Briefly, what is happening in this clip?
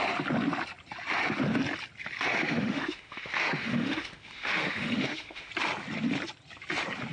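Water being bailed out of a shallow muddy canal with a bucket.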